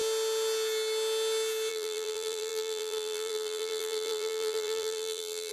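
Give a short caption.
Handheld rotary tool with a sanding drum spinning up and running at a steady high whine as it grinds into a folding knife's G10 handle scale.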